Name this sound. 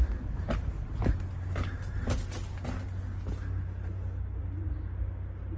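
footsteps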